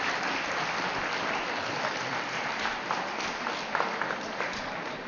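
Audience applauding: dense clapping that slowly fades toward the end.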